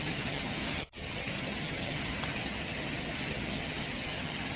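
Steady outdoor rushing noise. About a second in it cuts out completely for an instant, then returns with a brief louder bump.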